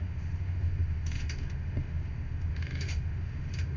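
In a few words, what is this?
tractor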